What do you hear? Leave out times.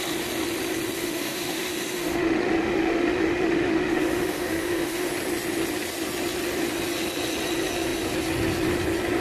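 Wood lathe running with a steady hum while a hand-held turning chisel cuts the spinning cherry-branch blank: a rough scraping hiss of shavings that drops out briefly many times as the tool is lifted and moved between passes.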